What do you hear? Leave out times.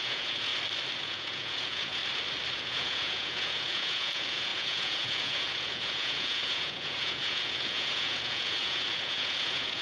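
Heavy rain beating on a car's windshield and roof, heard from inside the car as a dense, steady hiss.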